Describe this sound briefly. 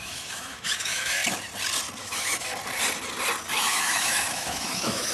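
Brushless electric RC cars running laps on a track, their high-pitched motor whine and tyre squeal swelling and fading as they pass.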